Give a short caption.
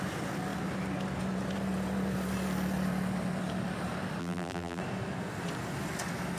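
Steady street traffic noise from passing motor vehicles.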